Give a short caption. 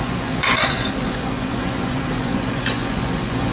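Metal fork and spoon clinking and scraping against a plate of rice: a handful of short, sharp clinks.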